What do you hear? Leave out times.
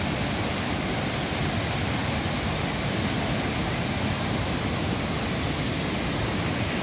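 Muddy river water pouring over a low masonry weir and churning in the pool below: a steady, unbroken rush of water.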